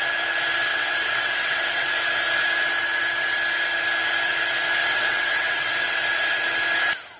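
Handheld electric hot-air blower running steadily with a constant fan whine, warming a phone screen to loosen its glue. About seven seconds in it is switched off and winds down with a falling whine, followed by a couple of faint clicks.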